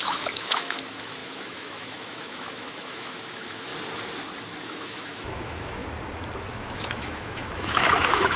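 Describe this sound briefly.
Trout stream water running and trickling.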